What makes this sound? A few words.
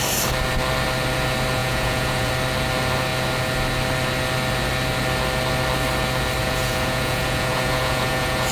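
electrical hum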